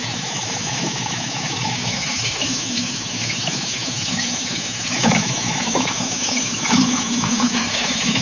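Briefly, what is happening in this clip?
Kitchen faucet running steadily into a stainless steel sink, the stream splashing over a raw steak as hands rub and turn it under the water, with a couple of louder splashes from the handling.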